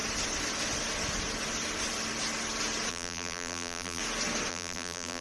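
Horizontal cardboard baler and its feed conveyor running: a steady machine hum with a few faint steady tones over it, with no separate strokes or impacts.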